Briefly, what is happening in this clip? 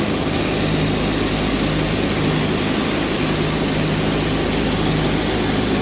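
North American B-25 Mitchell's twin Wright R-2600 radial engines and propellers in cruise flight, a loud steady drone heard from inside the cabin.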